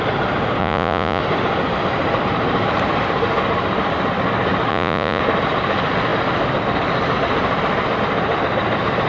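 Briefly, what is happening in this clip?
Steady drone of a large container ship underway close by, its engine noise and the wash of water mixed into an even background.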